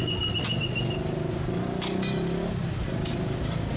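Street traffic of motorbikes and cars with engines running close by, one engine note rising about halfway through. A thin, steady high tone sounds for about the first second.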